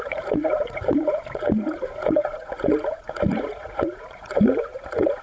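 Pull-cord motion mallard decoy's rubber feet kicking the water, heard from under the surface as a regular series of plops, each falling in pitch, nearly two a second.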